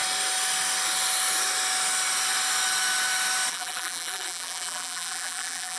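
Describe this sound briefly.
CNC router spindle running at high speed, its small engraving bit cutting grooves into melamine-faced board: a steady whine with a constant hiss.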